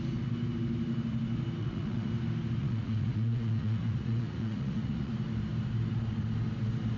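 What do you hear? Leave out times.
An engine running steadily.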